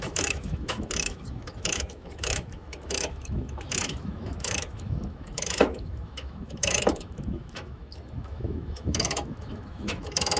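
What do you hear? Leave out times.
A ratchet chain binder being cranked to tighten a load-securing chain.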